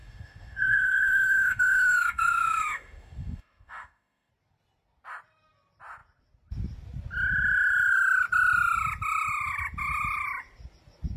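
Black-throated laughingthrush singing: two loud phrases of three or four clear whistled notes, each note sliding downward, with a few short calls between the phrases.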